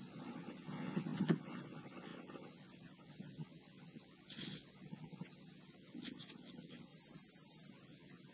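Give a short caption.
Insects keep up a loud, steady, high-pitched drone with no breaks.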